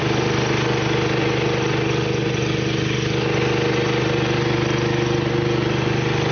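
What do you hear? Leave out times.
An engine running steadily at a constant speed, its pitch unchanging throughout.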